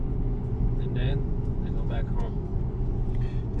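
Steady low drone of a car in motion, engine and road noise heard from inside the cabin.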